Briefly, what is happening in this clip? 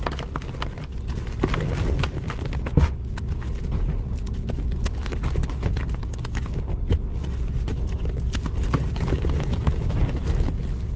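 Reformed gym chalk being crushed and squeezed by hand in a tray of loose powder: a steady run of soft crunches and small crackles as the blocks crumble.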